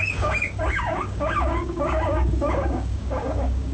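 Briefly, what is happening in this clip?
Guinea pigs squabbling: a continuous run of short chirping, squeaking calls.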